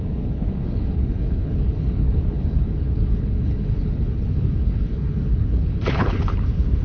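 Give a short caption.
Steady low wind rumble on the microphone over open water.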